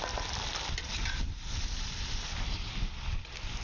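Wind rumbling on the microphone, with scattered clicks and scrapes over it.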